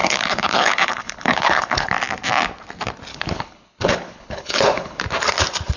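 A cardboard cookie box being torn open by hand close to the microphone. Several spells of ripping and rustling come with sharp snaps, and there is a short pause about two-thirds of the way through.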